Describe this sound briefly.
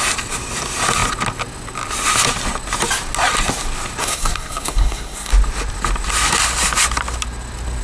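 Handling noise from a handheld camera being carried and moved: irregular knocks, clicks and rubbing, with a few sharper bumps.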